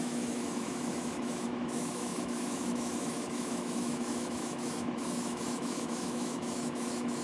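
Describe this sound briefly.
Gravity-feed airbrush spraying gloss black paint.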